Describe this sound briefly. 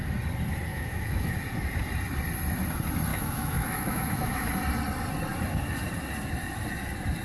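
Steam locomotive running with a steady rumble and hiss of steam.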